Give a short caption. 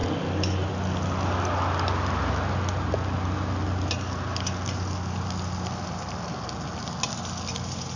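Shrimp sizzling as they fry and brown in a hot pot, with a few light clicks of a utensil against the pot.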